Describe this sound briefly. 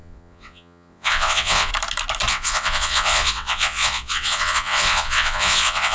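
Rapid, continuous typing on an AJAZZ AK33 75% mechanical keyboard with Cherry MX-clone black switches, ABS keycaps and an aluminium plate.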